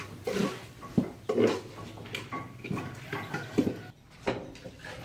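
Metal spoon clinking and scraping against an aluminium cooking pot in irregular knocks as beef is stirred in it.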